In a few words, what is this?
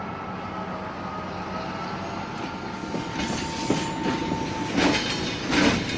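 freight train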